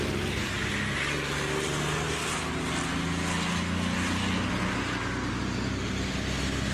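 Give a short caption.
Several racing trucks' turbo-diesel engines running hard as they pass, their pitch rising and falling through gear changes, over a steady hiss of tyres on the wet track.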